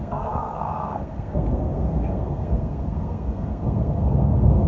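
Low rumble of thunder, swelling about one and a half seconds in and again near the end, with a brief higher tone about half a second in.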